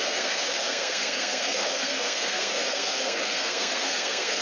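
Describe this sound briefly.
A shallow rocky stream running over stones and a small cascade: a steady, even rush of water with no breaks.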